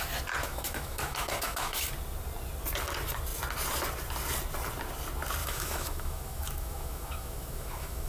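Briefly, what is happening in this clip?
Clear plastic bag crinkling and a plastic spoon scraping inside it, with crunchy chewing of baked tapioca starch chunks, in bursts of crackles.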